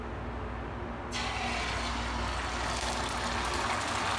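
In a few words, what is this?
frying eggs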